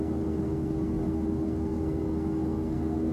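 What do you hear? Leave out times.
Cabin noise inside a Boeing 737-800 in flight: the steady rush and hum of its CFM56-7B turbofan engines, with a few held droning tones and no change in level.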